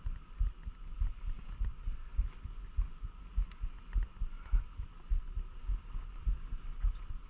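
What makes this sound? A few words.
microphone handling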